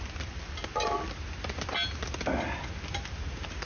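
Heavy lid of a cast-iron Dutch oven being fitted onto the pot: a metallic scrape about a second in, a sharp ringing clank of iron on iron about two seconds in, then a brief scrape as the lid settles.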